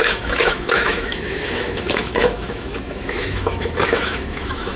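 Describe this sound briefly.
Fine-grit sandpaper with aluminium powder rubbed back and forth by hand across the aluminium deck face of a BMW M54 cylinder head.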